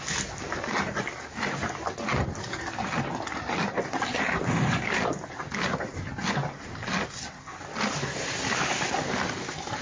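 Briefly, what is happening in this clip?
A horse chewing and pulling mouthfuls of alfalfa hay from a hay net: irregular crunching and rustling all through.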